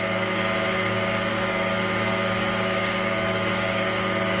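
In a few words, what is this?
aircraft engine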